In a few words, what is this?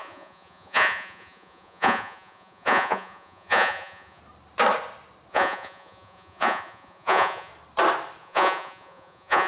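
machete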